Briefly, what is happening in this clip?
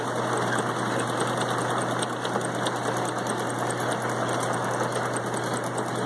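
Tomato harvester running: its engine and harvesting machinery make a steady mechanical din over a constant low hum.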